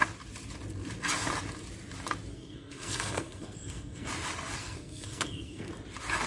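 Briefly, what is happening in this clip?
Hands tossing and rubbing semolina- and spice-coated eggplant slices on a plate.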